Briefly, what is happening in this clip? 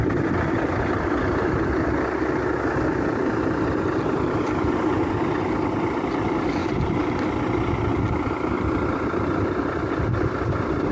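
Diesel engine of a skip-loader truck running steadily at idle.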